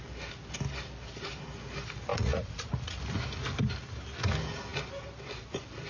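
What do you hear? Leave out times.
Close-miked crunching of powdery soft ice dusted with matcha powder: a dense run of small crisp crackles from biting and chewing, mixed with gloved hands crumbling the chunks.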